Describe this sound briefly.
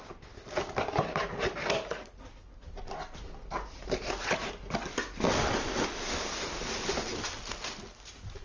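Cardboard shipping box being slit and pulled open, with irregular crackling and scraping of cardboard and packing tape.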